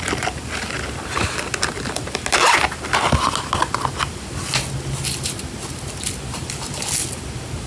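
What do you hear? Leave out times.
Dry decorations being handled and dropped onto slime: scattered crinkling and crunching of paper strips and plastic pieces.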